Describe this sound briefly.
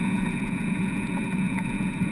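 Wheeled dog rig rolling at a steady pace over hard beach sand, heard through a camera mounted on the rig's frame: a continuous, even rolling noise with a steady hum from the frame and wheels.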